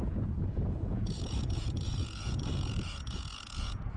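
Fishing reel drag buzzing as a hooked shark pulls line off, starting about a second in and stopping just before the end, over wind buffeting the microphone.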